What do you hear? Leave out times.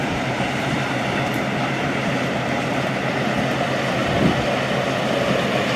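Inland motor cargo ship passing close on a canal.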